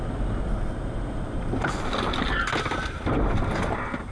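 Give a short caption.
A vehicle driving, its steady road and engine noise picked up inside the car.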